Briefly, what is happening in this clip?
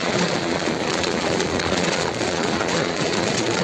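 Steady rain falling: an even, continuous hiss of water with no breaks.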